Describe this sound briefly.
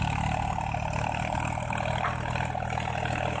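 Mahindra tractor's diesel engine working under load as it pulls a loaded trolley over rough ground, rising and falling in surges.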